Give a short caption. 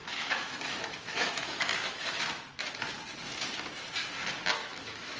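Latex twisting balloons rubbing and scrunching against each other in the hands as bubbles are twisted and locked together: a busy, uneven run of short rubbing strokes.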